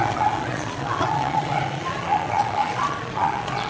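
Small dogs yipping and whining in a string of short calls, over a steady low hum.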